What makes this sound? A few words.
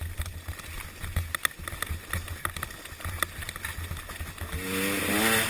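motorcycle engine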